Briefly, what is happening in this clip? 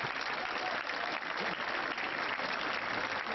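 Large crowd applauding: dense, steady clapping.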